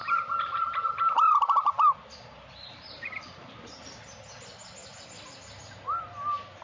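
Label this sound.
dove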